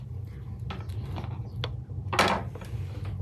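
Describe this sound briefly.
A steady low rumble, with scattered clicks and knocks on top, two of them louder than the rest.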